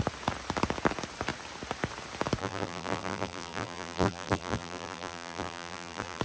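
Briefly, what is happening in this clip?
Steady rain falling on woodland foliage, with many sharp individual drops landing close by.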